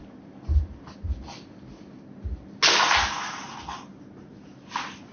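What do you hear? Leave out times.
A Shih Tzu's snort.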